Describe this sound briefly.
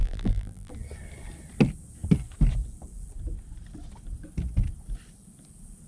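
Wind buffeting the microphone and water lapping at a fishing boat's hull, with scattered knocks and thumps from movement on the deck.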